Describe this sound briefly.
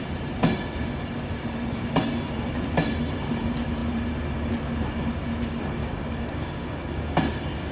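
Enterprise De Dietrich passenger coaches pulling out and rolling past.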